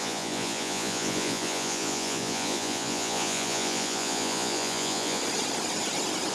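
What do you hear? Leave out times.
Steady rushing of a broad curtain of water falling from the edge of a road bridge into a canal.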